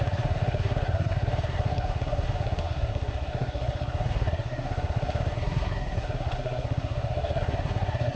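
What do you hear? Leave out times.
Motorcycle engine running steadily at low road speed, heard from the rider's seat, with a wavering hum over its low pulsing note.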